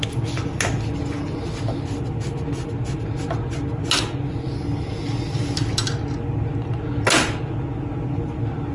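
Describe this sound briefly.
Scattered metal clicks and taps of a screwdriver and small parts being handled on the breaker points of a Briggs & Stratton engine, over a steady low hum.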